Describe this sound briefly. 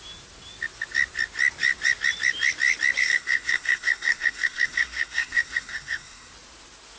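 An animal calling.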